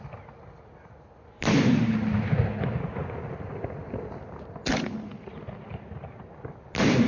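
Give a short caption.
4-inch salute canister shells fired one after another, six in all. Each one goes with a thump from the mortar tube.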